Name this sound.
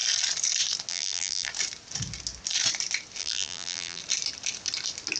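plastic packaging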